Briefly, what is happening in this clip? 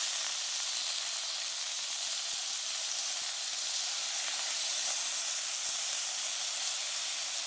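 Pork tenderloin medallions sizzling steadily as they sear in a pan with oil and melting butter.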